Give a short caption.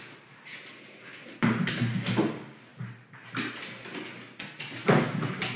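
A border terrier puppy scrambling about on a hardwood floor, his paws scuffling and tapping on the boards, while the tennis balls he pounces on and mouths knock, bounce and roll across the floor in irregular bursts of thuds.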